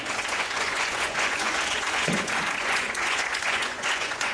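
Audience applauding. A dull thump sounds near the end.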